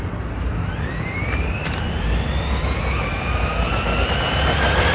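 Brushless electric motor of a Maverick Quantum MT Flux RC monster truck whining as it accelerates toward the camera at speed. The whine starts about a second in, climbs steadily in pitch and grows louder as the truck closes in.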